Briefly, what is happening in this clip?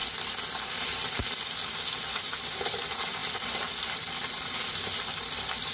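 Cut ivy gourd sizzling steadily in hot oil in a kadai, the sizzle starting as the pieces go in, with a spatula stirring them and a few light knocks against the pan.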